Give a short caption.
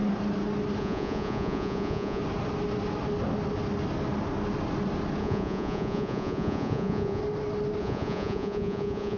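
Sawmill log-deck chain conveyors and debarker machinery running: a steady mechanical din with a constant hum and a lower drone that comes and goes.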